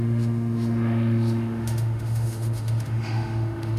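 Scattered light metallic clicks and ticks of thin steel flywheel shims and a dial indicator being handled while setting crankshaft end play, over a steady low hum that is the loudest sound.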